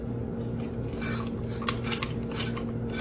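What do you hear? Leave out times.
Olive oil spritzed from a trigger-spray bottle into a hot cast-iron skillet.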